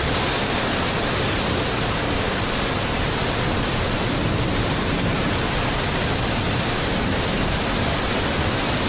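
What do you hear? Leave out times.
Heavy rain falling as a steady, dense hiss.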